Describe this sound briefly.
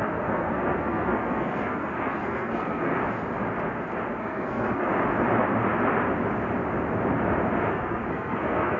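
La Palma volcano's main crater in an explosive phase, jetting gas and fountaining lava with a continuous, jet-like rushing roar.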